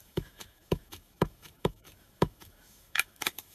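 Clear acrylic stamp blocks and photopolymer stamps being handled and set down on the craft desk: about five separate knocks in the first two and a half seconds, then a few sharper clicks a little after three seconds.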